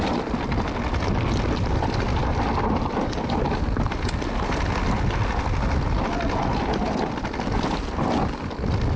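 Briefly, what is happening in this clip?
Wind buffeting the microphone over the rattle and crunch of an e-bike riding fast over a rough, rocky trail, with many short knocks from the bike jolting over the ground.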